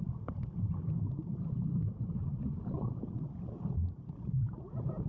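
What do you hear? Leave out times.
Muffled underwater noise picked up by a submerged camera: a steady low rumble of moving water with scattered small clicks and pops.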